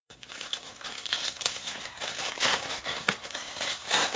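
Wrapping paper crinkled and torn open by hand on a small gift: a dense, papery crackle with louder rips about two and a half and four seconds in.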